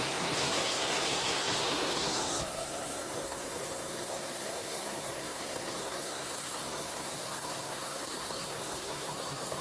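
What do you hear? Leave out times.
Water gushing from a pipe and splashing over a small Archimedes screw, a steady rushing noise.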